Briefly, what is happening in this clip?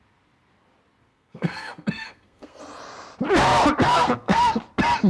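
A man's coughing fit, set off by a lungful of cannabis vapour from a desktop vaporizer.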